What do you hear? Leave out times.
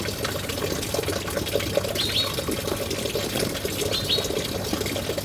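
House sparrows chirping in short, repeated notes over steady trickling water.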